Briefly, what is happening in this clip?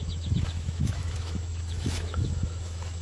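Beets being pulled and handled: soft low thumps and rustling of leaves and soil, over a steady low hum.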